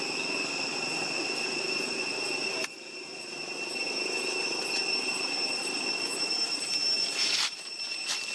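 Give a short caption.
Steady insect chorus holding two even, high-pitched tones over a soft background hiss.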